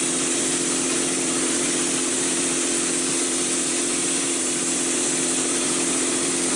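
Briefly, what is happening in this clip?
Drywall texture hopper gun spraying orange peel texture, a steady hiss of air and mud, over the even drone of the air compressor that feeds it.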